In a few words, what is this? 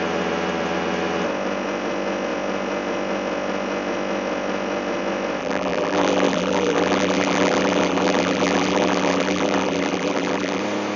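drone tones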